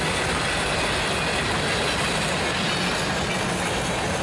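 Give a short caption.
Mixed freight train rolling past close by: a steady, loud rush of steel wheels on the rails and rattling cars, trailing diesel units giving way to covered hoppers and tank cars.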